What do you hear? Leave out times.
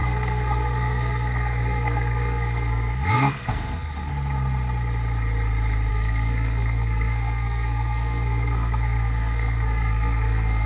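Gemballa GTR's Porsche flat-six cold-starting: a short crank on the starter.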